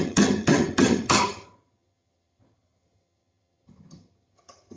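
Hammer striking at a steel junction box on a ceiling joist: five quick, ringing blows about three a second that stop after a second and a half, then a few faint clicks and taps near the end.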